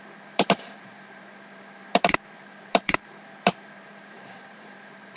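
Computer mouse and keyboard clicks: short sharp clicks, mostly in close pairs, coming irregularly about five or six times.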